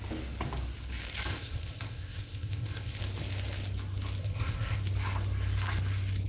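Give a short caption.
Adai batter frying in oil on a hot nonstick dosa tawa: a quiet sizzle with a few light spatula taps.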